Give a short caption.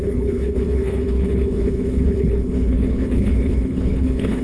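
Vehicle driving along a sandy dirt track: a steady engine hum over the low rumble of tyres and body on the rough surface.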